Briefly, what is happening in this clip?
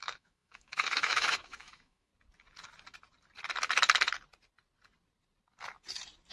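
Small cardboard box and plastic capsule from a toy-surprise lollipop being handled and opened.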